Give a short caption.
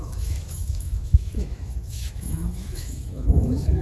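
Indistinct voices murmuring in the background.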